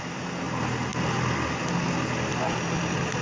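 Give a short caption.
JCB 3DX backhoe loader's diesel engine running steadily as the digging arm works, with scattered sharp cracks and clicks.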